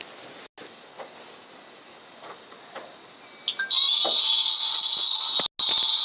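A loud, shrill, steady high-pitched sound lasting about two and a half seconds, starting about four seconds in; before it there are only a few faint clicks.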